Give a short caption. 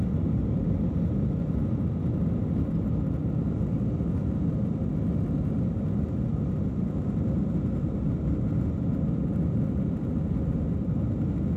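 Airbus A321 jet engines running steadily while the airliner taxis on the ground, heard from inside the passenger cabin as an even low rumble.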